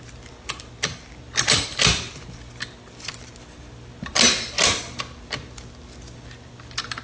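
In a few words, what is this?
engine parts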